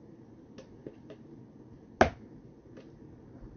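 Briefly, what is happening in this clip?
Silicone spatula scraping and tapping a plastic container and bowl while batter is emptied out.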